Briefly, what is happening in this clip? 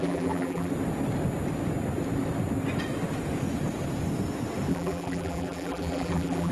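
Passenger train running slowly on dock lines, heard from an open carriage window: a steady rumble of wheels on the track.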